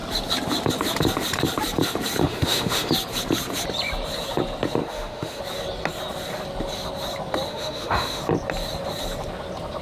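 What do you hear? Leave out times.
Wooden rolling pin rolling out a thin sheet of papdi dough on a round stone rolling board: a dull rubbing with irregular clicks and knocks as the pin rolls and is lifted. A faint steady hum runs underneath.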